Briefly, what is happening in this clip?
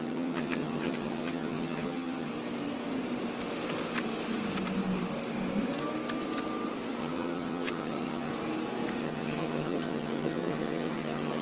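A motor running steadily, its pitch wavering up and down, with scattered light clicks.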